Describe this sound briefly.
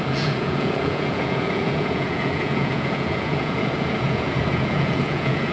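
Steady road and engine noise inside a moving car's cabin at highway speed.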